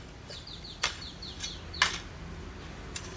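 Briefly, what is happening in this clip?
A long-handled garden hoe chopping into soil.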